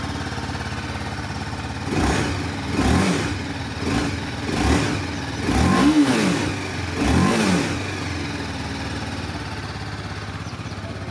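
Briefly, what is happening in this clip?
TVS Apache RR 310's single-cylinder engine idling just after start-up, blipped up and down by the throttle in two runs of about half a dozen quick revs, with steady idle in between. It is not especially loud through the stock exhaust.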